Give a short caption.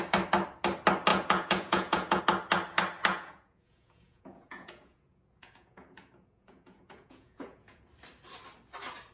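A hand tool worked rapidly back and forth on a pine board clamped upright in a bench vise.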